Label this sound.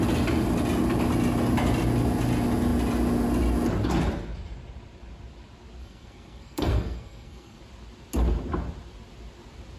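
garage door opener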